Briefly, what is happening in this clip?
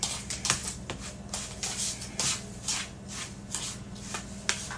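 Metal spoon stirring raisins with cinnamon, nutmeg and brown sugar in a bowl: irregular scraping clicks of the spoon against the bowl, over a steady low hum.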